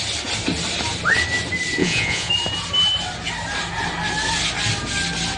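A crumpled wad of paper rubbed back and forth over the slate bed of a billiard table, along the filled seam between the slates, in repeated scraping strokes. A few short high whistled notes sound about one and a half to two and a half seconds in.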